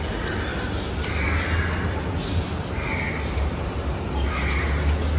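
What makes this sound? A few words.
crow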